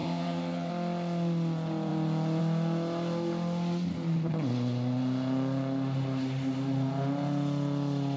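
Pickup truck engine held at high revs as it spins its rear tires in donuts on wet pavement, with a hiss of tire spin and spray. About halfway through, the revs drop quickly to a lower, steady pitch.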